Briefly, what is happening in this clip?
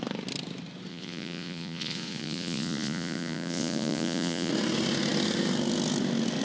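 Several stock riding lawn mowers racing, their small engines running hard together, swelling louder as machines pass close and fading as they pull away down the track.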